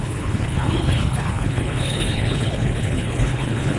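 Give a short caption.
Jammed motor-scooter traffic crawling along: many small scooter engines running together in a steady low rumble.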